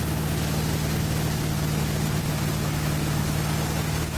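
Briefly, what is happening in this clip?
Ski boat's engine running steadily at towing speed, with water rushing from the hull and wake.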